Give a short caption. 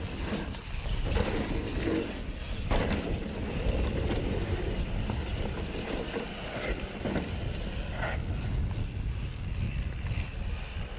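Mountain bike descending a dirt singletrack trail: a continuous rumble of tyres rolling over dirt and roots, with wind buffeting the camera microphone, broken by sharp clattering knocks from the bike over bumps.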